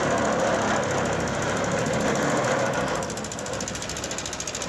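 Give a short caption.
Two-cylinder Lister diesel engine on a small road roller running steadily after a hand-crank start, with a rapid knocking beat.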